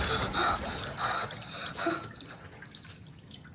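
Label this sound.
dripping water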